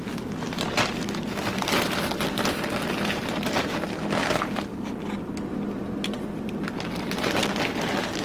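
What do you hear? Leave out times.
Bubble wrap and a clear plastic bag crinkling in irregular bursts as hands unwrap and handle them.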